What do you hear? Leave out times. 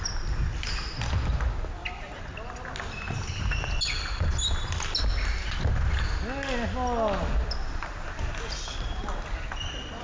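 Scattered sharp clicks of table tennis balls bouncing off tables and bats in a sports hall, with people talking in the background.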